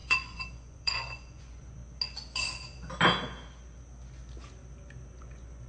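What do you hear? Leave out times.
Dishes and kitchen utensils clinking and knocking against a cooking pot.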